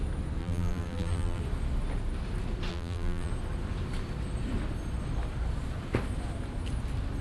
the flower market on a sunday morning - tourists shopping, several languages - in the distance the hooting of a boat on the nearby heerengracht channel
international city scapes - social ambiences and topographic field recordings